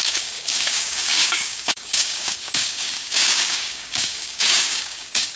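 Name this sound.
chopping tool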